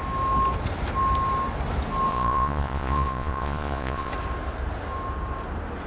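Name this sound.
backup alarm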